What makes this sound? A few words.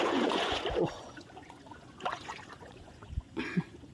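water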